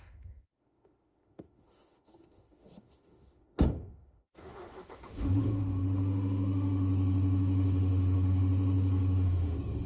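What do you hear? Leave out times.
Ram 4x4 pickup truck.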